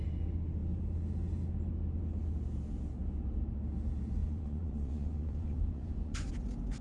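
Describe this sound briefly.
Road noise inside a moving vehicle: a steady low rumble of engine and tyres.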